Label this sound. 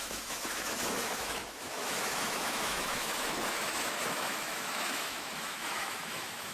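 wind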